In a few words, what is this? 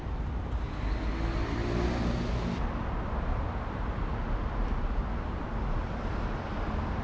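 bridge traffic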